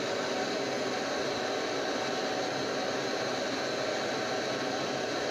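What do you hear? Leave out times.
A gas blowtorch burning steadily, a constant rushing hiss that does not change.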